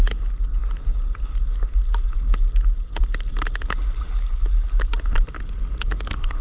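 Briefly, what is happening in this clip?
Wind buffeting an action camera's microphone on a paddleboard at sea, with many irregular sharp ticks of water drops striking the camera housing.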